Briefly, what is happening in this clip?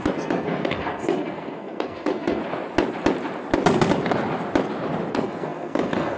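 Fireworks display.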